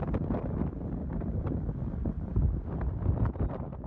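Wind buffeting the microphone of a phone filming from a moving car's window, a loud, gusty rumble that rises suddenly just before and falls away just after.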